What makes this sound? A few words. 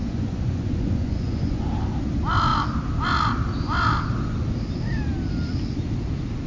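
crow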